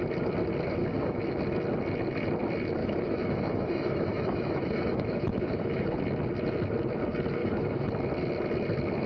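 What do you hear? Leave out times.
Track bike tyres rolling on the wooden boards of an indoor velodrome, heard from a bike-mounted camera as a steady rumble and rush.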